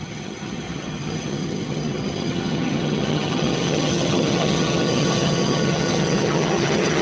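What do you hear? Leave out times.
Jet fighter's engines running.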